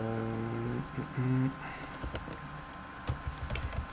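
Computer keyboard typing: a few scattered keystrokes in the second half. Before that, a man's voice holds one steady hesitation sound for about a second, then a short second one, and that voice is the loudest thing here.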